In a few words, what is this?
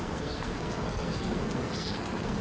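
footsteps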